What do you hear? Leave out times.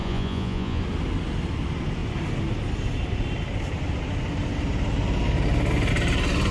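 Busy street traffic: a steady hum of engines.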